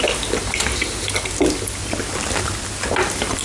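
Close-up eating sounds: chewing, small wet clicks and soft squishes as fufu and scent leaf soup are eaten by hand. Two louder clicks stand out, one under one and a half seconds in and one about two and a half seconds in, over a low steady hum.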